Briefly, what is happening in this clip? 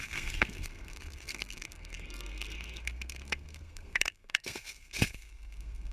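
Tyres of a Mitsubishi Lancer Evolution X churning through snow, with snow spraying and crackling against the outside-mounted camera, over a steady low rumble.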